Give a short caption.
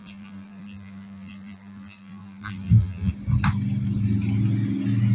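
Yundai 10-inch character desk fan running with a steady motor hum, while it is being tested.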